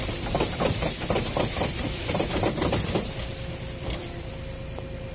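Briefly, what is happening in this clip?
Case TV380 compact track loader's diesel engine running, its pitch shifting as it works.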